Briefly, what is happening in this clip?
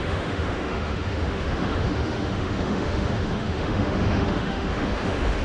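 Ocean surf breaking on a sandy beach: a steady rushing wash of waves over a deep low rumble.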